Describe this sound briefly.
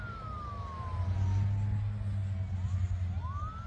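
Emergency vehicle sirens wailing.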